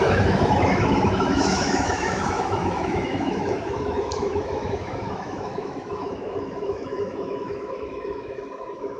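Class 150 Sprinter diesel multiple unit pulling away, its underfloor diesel engines and wheels giving a steady hum and rumble that fades as the train recedes. A brief hiss of air about one and a half seconds in.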